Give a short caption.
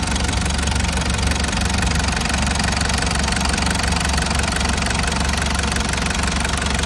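A 1996 Toyota HiAce's four-cylinder turbo-diesel engine idling.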